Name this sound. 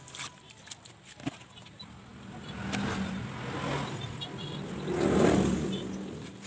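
engine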